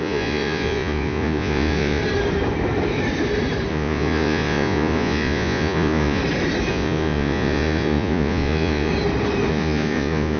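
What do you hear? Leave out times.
CSX mixed freight train of boxcars, covered hoppers and tank cars rolling past close by: a steady rumble of wagons with repeated clacks of wheels over rail joints and brief high wheel squeals now and then.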